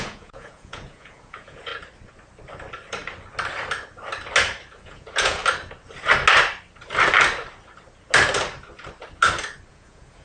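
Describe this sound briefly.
Stiga table hockey game in play: metal control rods sliding and rattling in the table, with plastic players knocking the puck and clattering against the boards.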